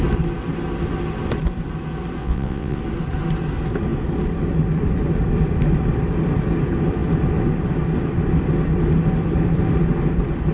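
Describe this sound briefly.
Wind rushing over the microphone of a camera riding on a racing bicycle, with road and tyre noise and a steady low hum.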